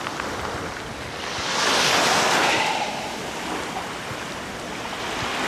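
Small waves on a calm sea breaking and washing up the beach, one wash swelling and fading about one and a half seconds in.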